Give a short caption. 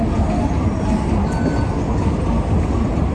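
Steady low rumble of restaurant room noise, without distinct events.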